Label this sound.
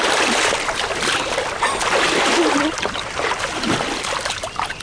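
water splashing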